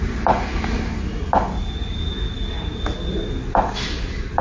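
Four short, sharp clicks, spaced irregularly, as the TV's media-menu selection is stepped with remote-control buttons. A faint, steady high whine sounds for about two seconds in the middle.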